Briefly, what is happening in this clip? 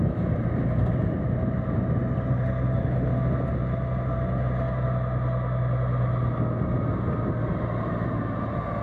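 Diesel engines of Peterbilt semi trucks hauling livestock trailers, running steadily as they pass on a gravel road, with wind noise on the microphone.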